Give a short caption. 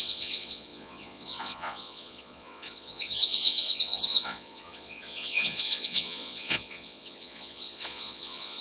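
Birds chirping and trilling in repeated bursts of rapid, high twittering over steady outdoor background noise, with a few faint knocks and taps.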